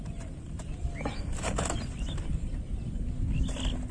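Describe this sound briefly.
Rustling and irregular flapping from a woven plastic sack as fish are worked off a many-pronged fish spear into it, with scattered crackles and a few short high chirps.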